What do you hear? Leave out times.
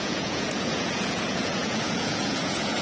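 Fast floodwater rushing over a washed-out spillway crossing, a steady, even rush of water.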